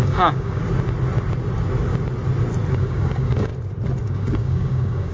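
A car being driven, its engine and road noise heard from inside the cabin as a steady low rumble.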